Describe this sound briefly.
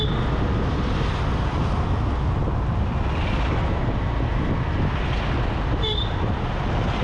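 Road and traffic noise from a vehicle driving on a busy highway: a steady rumble of engine and tyres, with a few short horn toots from the traffic.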